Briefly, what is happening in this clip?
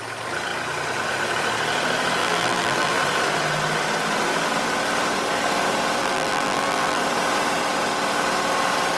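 Kubota compact tractor's diesel engine working steadily as it pulls a subsoiler through soft, wet ground, with a high whine over the engine note.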